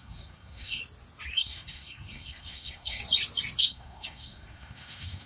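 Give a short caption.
Leaves and stems rustling in irregular bursts as weeds are pulled by hand from a ground-cover bed, with a few sharp clicks.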